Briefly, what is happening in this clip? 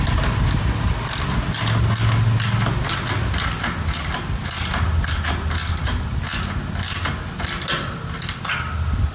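Ratchet wrench clicking as the bolts clamping a plastic bumper bushing to a steel post are tightened down.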